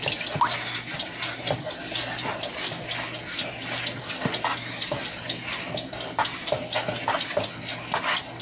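Wooden spoon stirring a thick coconut and condensed-milk mixture in a plastic bowl: irregular light scrapes and taps against the bowl, with a short squeak about half a second in.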